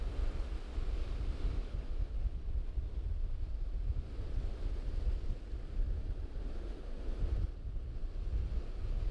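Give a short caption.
Ocean surf breaking and washing up the beach, swelling and fading several times, under a loud low rumble of wind buffeting the microphone.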